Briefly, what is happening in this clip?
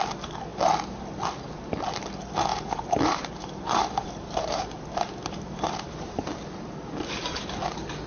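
Close-miked crunching and chewing of tortilla chips.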